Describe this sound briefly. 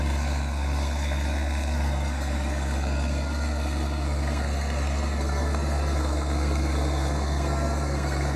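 New Holland TM-series tractor's diesel engine running steadily as it pulls a plough through the soil, a constant low drone.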